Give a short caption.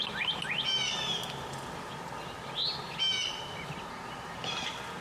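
A bird singing.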